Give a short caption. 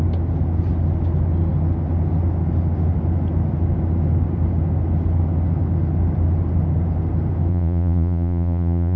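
Steady low rumble of an airliner cabin in flight: engine and airflow noise holding an even level.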